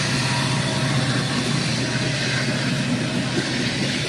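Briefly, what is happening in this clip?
Freight train passing with a diesel locomotive in its consist.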